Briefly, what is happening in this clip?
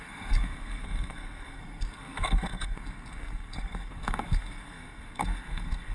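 Mountain bike ridden fast downhill on a dirt trail, heard from a helmet camera: wind buffeting the microphone over an uneven rumble and rattle of tyres and frame on the rough ground.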